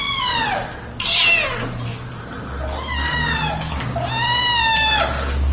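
Domestic cats meowing, about four times. Each meow rises and then falls in pitch, and the last two are the longest.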